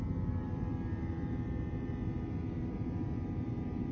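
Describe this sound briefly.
Jet airliner cabin noise during the climb: the engines and rushing air run steadily, heard from inside the cabin by the wing.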